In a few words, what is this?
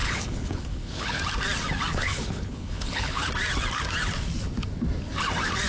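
fishing reel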